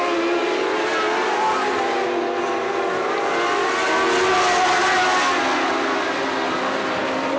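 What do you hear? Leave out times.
Modlite race car engines at speed on a dirt oval, several pitches revving up and down through the turns.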